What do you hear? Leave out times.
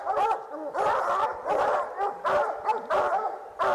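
A pack of bear hounds baying almost without pause at a treed black bear.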